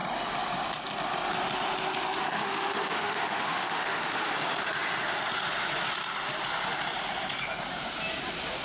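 Ride-on miniature railway train rolling along the track, with its wheels clicking over the rail joints. From about seven and a half seconds in, a small live-steam locomotive hisses steadily. Two short high chirps come near the end.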